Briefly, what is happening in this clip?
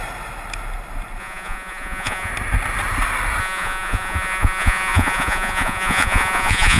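Wind rushing over a handlebar-mounted camera with tyre rumble from a bicycle on tarmac.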